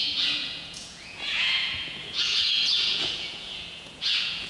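Small birds chirping: short, high twittering phrases repeating every second or two.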